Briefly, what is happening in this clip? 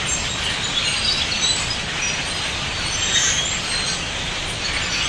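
A cacophony of many birds calling at once, a dense run of short chirps and calls that keeps going throughout, over a steady background hiss.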